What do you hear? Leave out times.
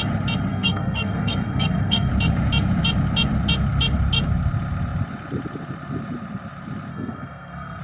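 Diesel engine of a Kubota DC-70 Plus combine harvester running steadily.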